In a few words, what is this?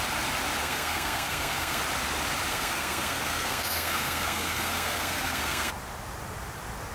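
creek water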